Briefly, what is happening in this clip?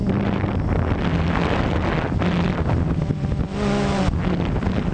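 Quadcopter drone's electric motors and propellers whining close to the onboard camera, the pitch rising and falling over and over as the motors speed up and slow down to steer and hold the drone.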